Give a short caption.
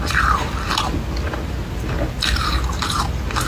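Foam ice being bitten and chewed: repeated bursts of crunching and crackling as chunks are bitten off and broken up in the mouth.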